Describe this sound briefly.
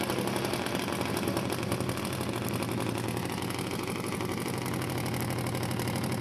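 Top Fuel nitro-burning Harley-Davidson V-twin drag bike engine.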